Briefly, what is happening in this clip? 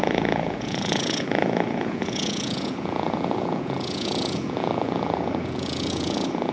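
A young cat purring steadily while being stroked.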